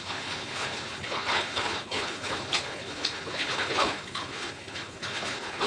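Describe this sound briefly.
Spoons clinking and scraping against steel plates at a meal: irregular short clinks and knocks.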